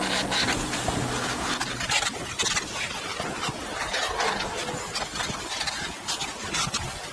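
A cloth rubbing over the oily metal gasket face of a lathe's threading gearbox, cleaning off the oil so silicone sealant will adhere. It is faint, a run of irregular scuffs and light taps.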